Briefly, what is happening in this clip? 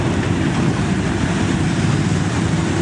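A group of motorcycles, cruisers and a scooter among them, riding past one after another, their engines running in a steady low drone.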